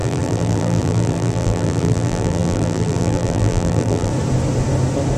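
Rolls-Royce Spey turbofans of a BAC 1-11 running steadily while the jet taxis, heard inside the cabin beside the rear-mounted engine: an even low drone under a rushing hiss.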